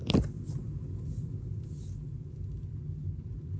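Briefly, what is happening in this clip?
Steady low rumble of a car's engine and tyres heard from inside the cabin while driving, with a few sharp clicks.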